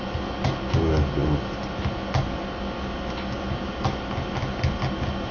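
A handful of separate sharp clicks from a computer mouse, a second or more apart, over a steady electrical hum.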